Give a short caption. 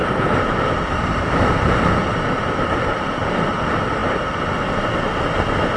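Honda CBR954RR's inline-four engine cruising steadily at motorway speed, about 105 to 113 km/h, buried in heavy wind and road noise on a camera mounted on the motorcycle. The level holds even, with no gear changes or revving.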